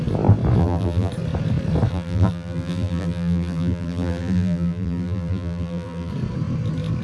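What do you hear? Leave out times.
Small motorcycle engine running steadily while riding.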